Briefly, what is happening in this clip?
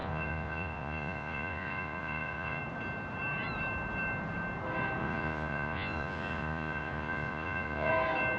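Locomotive air horn blowing a series of distant blasts as a train approaches.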